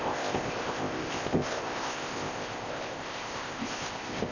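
Wind buffeting the microphone over a steady rush of water from a harbour ferry under way.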